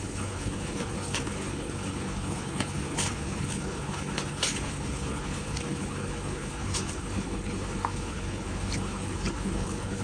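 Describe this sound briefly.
Steady low hum inside a train carriage.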